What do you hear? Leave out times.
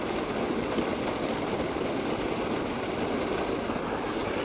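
Water gushing out of a spillway culvert pipe and pouring into a creek pool, an even, unbroken rush of water.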